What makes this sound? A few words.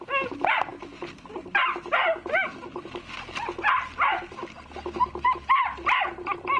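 puppy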